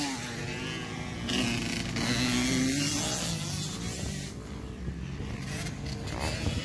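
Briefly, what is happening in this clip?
Dirt bike engines revving up and down as the bikes ride round a motocross track, the pitch rising and falling again and again.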